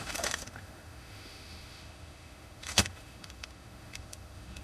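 Hands handling a caught crappie and its lure, with small clicks and rustles. One sharp click about two and a half seconds in is the loudest sound.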